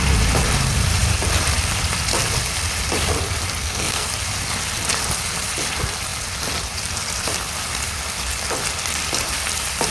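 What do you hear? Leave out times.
Yardlong beans, egg and onion sizzling as they are stir-fried in a pan, with scattered taps and scrapes of a wooden spatula stirring them.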